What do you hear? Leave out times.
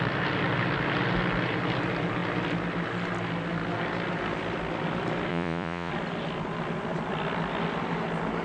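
Piston engines and propellers of a formation of nine biplanes droning overhead in a display pass.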